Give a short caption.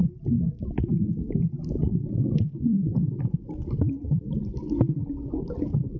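Muffled underwater sound picked up by a camera in its housing: a low, continuous rumbling water noise with many small clicks scattered through it, and gurgling as bubbles rise past the diver.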